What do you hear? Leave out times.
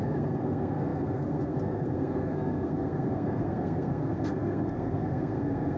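Steady cabin noise of an Airbus A320-232 in descent, heard at a window seat beside the engine: the even rush of airflow and the drone of its IAE V2500 turbofans, with a steady low hum and a faint high whine.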